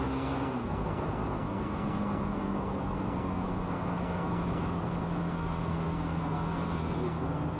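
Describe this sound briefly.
Motorcycle engine heard from the rider's seat while riding in traffic.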